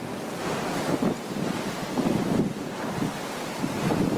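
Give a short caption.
Typhoon-force wind and driving rain, a loud continuous rush that surges in gusts, with gusts buffeting the microphone.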